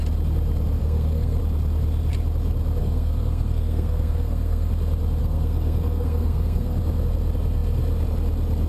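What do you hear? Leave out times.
Cessna 152's four-cylinder Lycoming O-235 engine and propeller idling steadily, heard from inside the cockpit.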